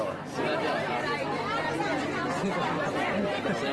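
Speech: several people talking at once, a crowd's chatter with no single clear voice.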